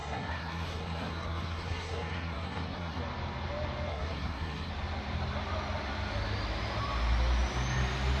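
Northern class 195 diesel multiple unit pulling away from a platform. The diesel engine rumbles and grows louder about two-thirds of the way in, with a rising whine as the train picks up speed.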